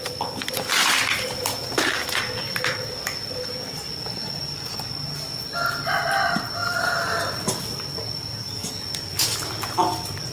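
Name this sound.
rooster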